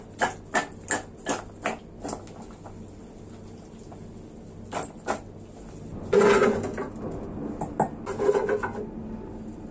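Raw potato sticks tossed in a stainless steel bowl, knocking against the metal about three times a second, then tipped into an air fryer basket in a loud rustling clatter about six and a half seconds in, with a shorter clatter about two seconds later.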